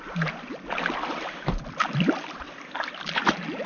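Light, scattered water splashes in shallow water from a hooked peacock bass thrashing at the bank and a person wading in after it.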